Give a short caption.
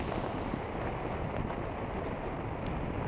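Wind buffeting the camera's microphone: a steady, fluctuating low rush of noise.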